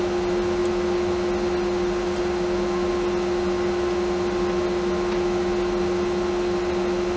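Steady hum of a running workshop machine: one constant tone with a weaker, lower one beneath it, unchanging throughout, with no cuts heard.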